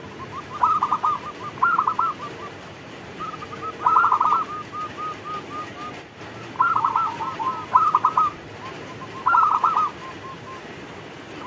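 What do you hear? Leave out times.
Zebra dove (perkutut) singing.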